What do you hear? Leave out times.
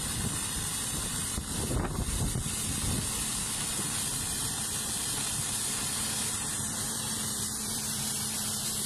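Tractor engine running while its side-mounted rotary road brush spins against the curb and asphalt, sweeping away soil and grass: a steady mechanical noise with a high hiss.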